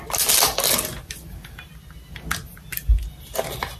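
Scattered light plastic clicks and taps from handling a small 29-gauge insulin syringe, with a soft low thump about three seconds in.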